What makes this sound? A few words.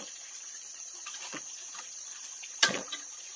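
knock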